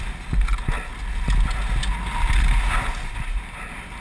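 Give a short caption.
Mountain bike descending a dusty dirt trail at speed: a steady low rumble of tyres and wind.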